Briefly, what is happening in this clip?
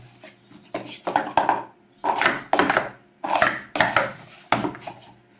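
Speed Stacks plastic cups being rapidly stacked up and slid down on a stacking mat.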